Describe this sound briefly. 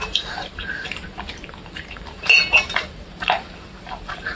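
Shih Tzu eating dry kibble from a stainless steel bowl: irregular crunching and clicking, with a few louder clinks against the metal.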